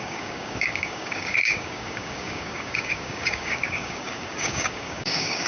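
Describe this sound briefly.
Hands handling a Benjamin Wildfire PCP air rifle and its plastic rotary magazine: scattered plastic clicks and knocks.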